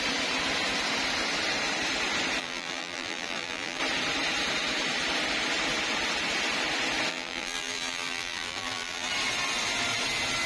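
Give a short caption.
Homemade band sawmill running steadily.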